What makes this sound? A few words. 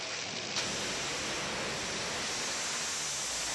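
dragster engine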